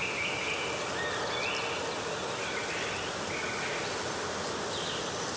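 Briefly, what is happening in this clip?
Steady rush of a waterfall, with short bird chirps scattered over it throughout.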